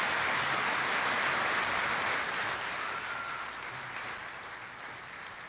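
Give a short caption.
Audience applauding after a speech.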